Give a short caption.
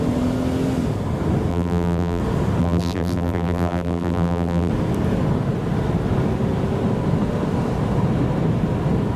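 Inside a 1991 Buick Reatta cruising at a steady road speed: an even rush of tyre, road and wind noise with the engine underneath, holding at one level throughout.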